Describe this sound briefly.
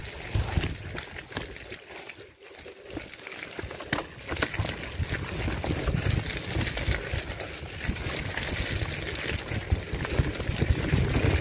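Riding noise from an off-road bike moving fast over a rough, muddy dirt trail: rushing wind on the microphone, with frequent jolts and rattles as the bike bounces over the ruts.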